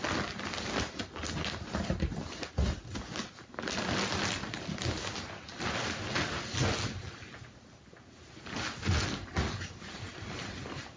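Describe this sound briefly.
Rustling and crinkling as things are handled close to the microphone, going on irregularly, with a few sharp knocks.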